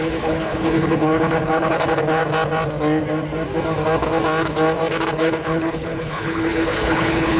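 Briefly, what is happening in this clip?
BMW E30 spinning car's engine held at high, nearly steady revs while the rear tyres spin through smoky doughnuts.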